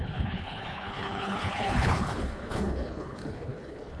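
A car driving past close by on an asphalt road, its tyre and engine noise rising to a peak about two seconds in and then fading away.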